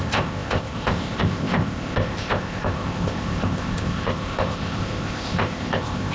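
Meat cleaver chopping braised pork offal on a thick round wooden chopping block, a steady run of sharp knocks about three a second.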